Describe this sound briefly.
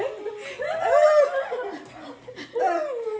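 Several people laughing.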